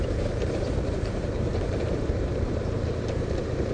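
A vehicle's engine running steadily as it moves along a road, a low even rumble.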